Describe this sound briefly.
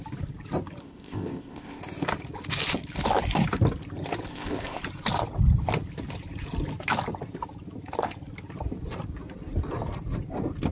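Irregular knocks and clinks of fish and a metal bucket being handled in the bottom of a small outrigger fishing boat, over a low uneven wash of water against the hull.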